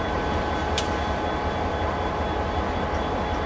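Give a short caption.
Freight cars moving in a railyard.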